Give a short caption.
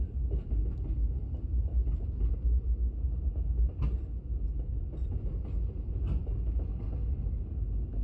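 Freight train wagons rolling past: a steady rumble of steel wheels on rail, with scattered clicks and clanks.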